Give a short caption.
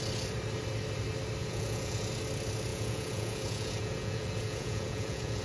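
Shoe finishing machine running with a steady motor hum while a boot's sole edge is sanded against its spinning wheel.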